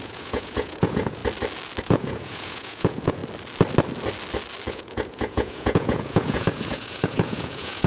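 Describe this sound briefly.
A 30 mm, 100-shot F4 fireworks cake firing shot after shot in quick, irregular succession.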